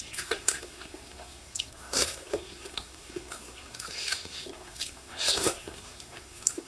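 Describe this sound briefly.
Close-up eating of spicy glass noodles: wet chewing and mouth clicks.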